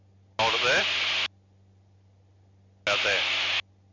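Aircraft VHF radio transmissions in a pilot's headset: two short bursts of hissy speech, the first about half a second in and the second about three seconds in, each switching on and off abruptly, with a faint steady engine hum between them.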